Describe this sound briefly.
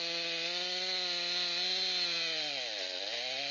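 Ported Stihl MS 441 C-M two-stroke chainsaw with square-ground chain, running at full throttle and cutting through a large log.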